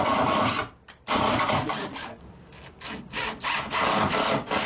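Power drill running in about five bursts of roughly a second each, starting and stopping abruptly: boring pilot holes into wood and driving screws through a steel counterbalance bracket plate into the cabinet top.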